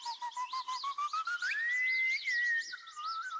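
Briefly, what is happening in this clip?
Birds calling.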